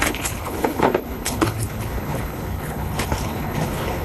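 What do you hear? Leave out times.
Inline skates being pulled on and fastened: scattered clicks and knocks from the plastic boots and buckles, with some rustling.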